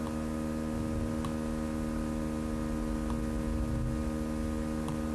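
Steady low electrical hum, with a few faint, sharp computer mouse clicks spread a second or two apart.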